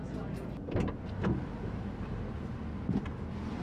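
A person getting into a car through its open driver's door: a few short knocks and rustles from the door and seat over a low steady hum.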